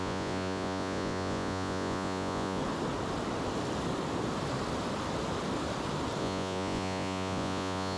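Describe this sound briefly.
Whitewater cascade of a rocky mountain headwater stream rushing over boulders: a loud, steady roar of falling water with no let-up.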